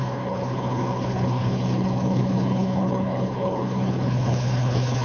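Kubota MU4501 tractor's four-cylinder diesel engine running steadily under load while pulling a two-bottom reversible mouldboard plow through the soil.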